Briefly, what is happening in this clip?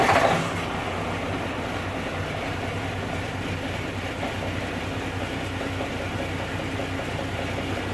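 Cummins N14 525 inline-six diesel cold-starting after several days at sub-freezing temperatures.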